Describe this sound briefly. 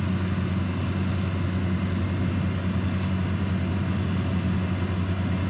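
Dewulf RA 3060 self-propelled potato harvester at work, its engine and machinery running at a steady low drone while lifting potatoes.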